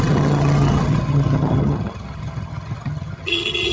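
Royal Enfield Bullet 350's single-cylinder engine running on the move, loud at first and falling off about halfway through as the throttle is eased. Near the end a vehicle horn honks once, briefly.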